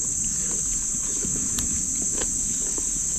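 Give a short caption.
Steady high-pitched drone of an insect chorus.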